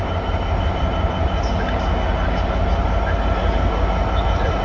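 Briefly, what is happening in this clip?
GBRf Class 66 diesel locomotive, with its two-stroke V12 engine, running with a steady low rumble and a constant whine as it hauls flat wagons loaded with rails.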